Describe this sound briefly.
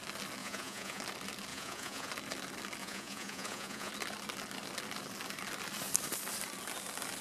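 Rain pattering steadily on a tent.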